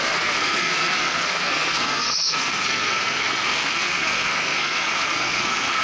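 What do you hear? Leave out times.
Go-kart powered by twin Honda GX200 single-cylinder four-stroke engines running steadily at high revs.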